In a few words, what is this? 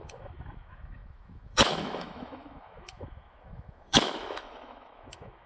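pistol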